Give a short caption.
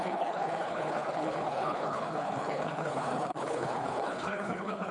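A man's voice over a stadium public-address system, echoing.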